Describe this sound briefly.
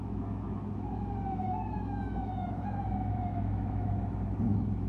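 Emergency vehicle siren out on the street, heard through a window.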